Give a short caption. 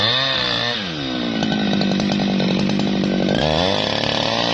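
Jonsered chainsaw cutting through a standing tree trunk. Its engine pitch sags under load and picks back up again and again.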